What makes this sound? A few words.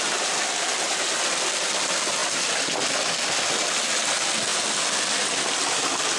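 waterfall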